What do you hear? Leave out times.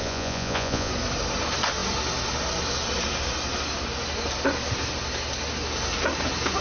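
Steady hissing background noise over a low rumble, with scattered light clicks and taps.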